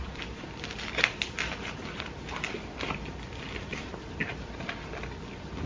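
A man chewing a big bite of hamburger: faint, irregular soft clicks and smacks of the mouth.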